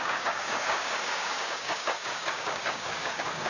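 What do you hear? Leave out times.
Articulated 2-6-6-2 steam locomotive working toward and past, its chuffing growing steadily louder.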